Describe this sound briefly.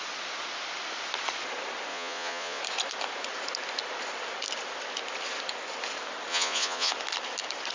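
9mm full metal jacket rounds being pushed one at a time into a Glock 43's single-stack magazine: a string of sharp, irregular clicks.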